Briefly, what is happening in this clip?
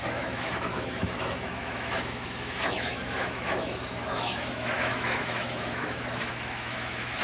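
Vacuum cleaner running over dirty carpet: a steady motor hum under a whooshing rush of air whose level keeps rising and falling as the vacuum is worked back and forth.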